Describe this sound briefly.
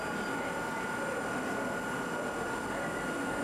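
Hakone Tozan Railway Moha 1 electric railcar standing at the platform, giving a steady hum with one steady high whine held over it.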